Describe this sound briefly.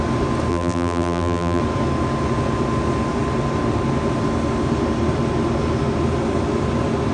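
A steady machine-like hum with a thin constant whine above it, even throughout.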